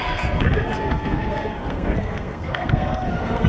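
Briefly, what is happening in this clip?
Voices of players and spectators calling out at a softball game, indistinct and with some long held calls, over an uneven low rumble of wind on the microphone.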